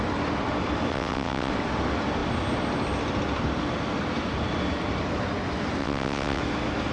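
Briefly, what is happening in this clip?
Steady ambience of a large construction site and city: a continuous rumble of heavy machinery and traffic with a low hum and a few faint knocks.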